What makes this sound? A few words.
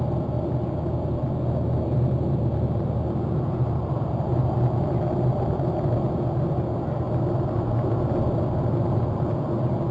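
outdoor ambience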